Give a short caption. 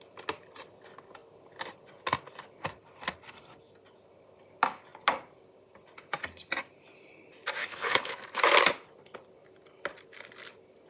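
Clear plastic tray and cardboard box of a model airliner being handled: irregular rustling, crinkling, clicks and scrapes as the model is taken out of its packaging, with a few louder handling bursts and a faint steady hum underneath.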